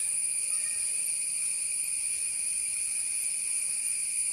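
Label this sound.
insect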